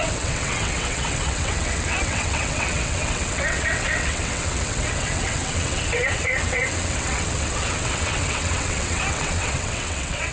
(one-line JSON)
{"title": "青蛙ㄚ婆ㄟ家, 桃米里, Puli Township - Insect sounds", "date": "2015-09-03 19:59:00", "description": "Insect sounds, Frog calls, Traffic Sound", "latitude": "23.94", "longitude": "120.94", "altitude": "463", "timezone": "Asia/Taipei"}